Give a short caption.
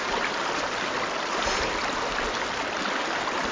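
Shallow river riffle: water rushing and splashing steadily over and around boulders.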